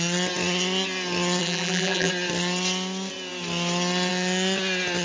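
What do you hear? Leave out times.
Two-stroke brush cutter running at high revs.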